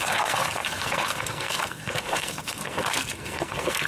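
Bare hands digging and scooping wet mud in a hole in the ground, giving irregular wet scooping and sloshing sounds.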